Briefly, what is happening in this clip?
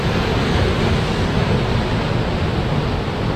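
Sea surf washing and breaking over a rocky shore in a steady rushing wash, with wind rumbling on the microphone.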